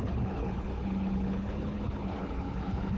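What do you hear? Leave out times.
Volvo side-loader garbage truck running at the kerb while its hydraulic arm grabs a wheelie bin, lifts and tips it into the hopper and lowers it again.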